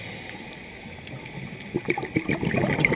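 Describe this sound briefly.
Scuba diver's exhaled bubbles gurgling and bubbling underwater, heard through the camera.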